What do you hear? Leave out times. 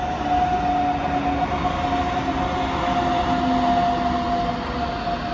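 Electric train with double-deck coaches running through a station.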